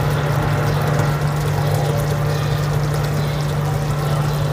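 Thick tomato-style sauce simmering in a pan on low heat: a soft, steady bubbling and crackling hiss over a steady low hum.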